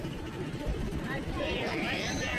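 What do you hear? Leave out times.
People's voices talking, partly unclear, over a constant low rumble.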